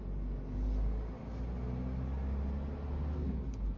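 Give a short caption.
Keys jangling.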